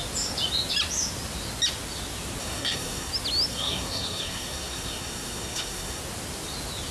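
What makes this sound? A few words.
bird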